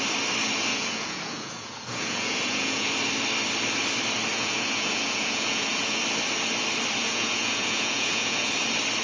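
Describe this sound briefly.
Ninja Professional 1100-watt countertop blender running steadily, puréeing chunks of cooked carrot and onion in broth into a thick soup.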